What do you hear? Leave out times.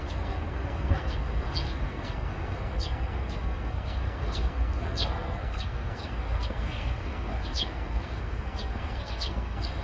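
Small birds chirping: many short, high calls at uneven intervals, over a steady low rumble.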